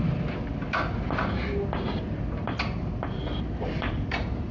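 Chalk on a blackboard while figures are drawn: irregular short taps and scratching strokes, about a dozen over the few seconds.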